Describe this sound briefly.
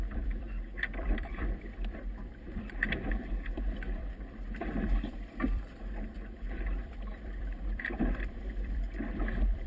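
Wind buffeting a GoPro camera's microphone on a boat in a 17–20 knot breeze, giving a steady low rumble, with choppy water splashing and slapping against the hull in irregular knocks.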